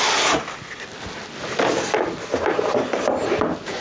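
A flat black case handled and opened on a wooden workbench. A short rubbing slide comes first, then about a second later several sharp clicks and light knocks as its parts are set down on the wood.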